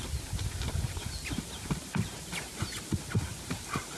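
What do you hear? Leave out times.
Horse's hoofbeats: a run of dull thumps.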